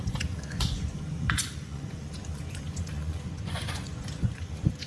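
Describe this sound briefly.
Baby monkeys eating pieces of cooked meat: scattered small wet clicks and smacks of chewing and handling the food, over a low steady hum.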